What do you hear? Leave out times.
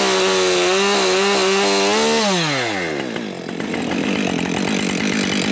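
Two-stroke chainsaw cutting through a small conifer trunk.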